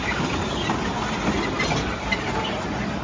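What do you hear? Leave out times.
Small kiddie ride train running along its track, a steady low rumble.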